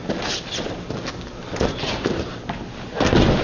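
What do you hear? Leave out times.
Bodies and feet thudding and scuffing on a wrestling mat during a grappling takedown drill.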